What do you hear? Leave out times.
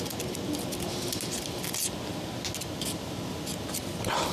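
A thin screwdriver scraping and picking at rock-hard carbon deposits inside a diesel heater's burn chamber: scattered faint scratches and small clicks.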